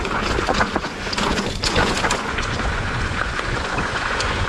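Wind buffeting the microphone over the rattle and knocks of a mountain bike riding down a rough, rutted downhill trail.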